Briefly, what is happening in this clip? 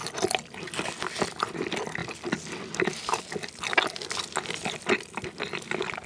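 Close-miked biting and chewing of a soft, sticky rice cake filled with sweet syrup.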